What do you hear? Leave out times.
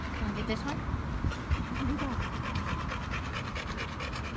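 A dog panting steadily close by, over a low steady rumble.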